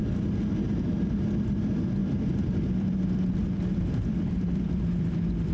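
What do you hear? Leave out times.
Cabin noise inside a Boeing 737-800 taxiing after landing: a steady engine and air rumble.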